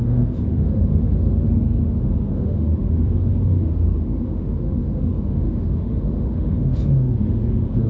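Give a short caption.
Steady low rumble of a car's engine and road noise heard inside the cabin while it crawls in heavy stop-and-go traffic.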